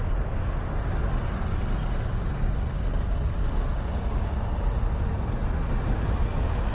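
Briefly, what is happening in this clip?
Steady low rumble of a car on the move: engine and tyre noise heard from the dashcam, even throughout with no other events.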